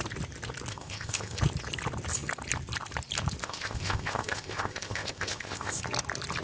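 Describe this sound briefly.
Two cats lapping milk from a steel bowl: a fast, faint run of licking ticks.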